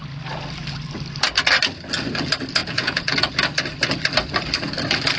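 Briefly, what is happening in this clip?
A mesh net trap being hauled up by its rope and handled in an aluminium boat: water splashing and dripping, with frequent knocks and clicks of the rope and trap frame against the hull, over a steady low hum.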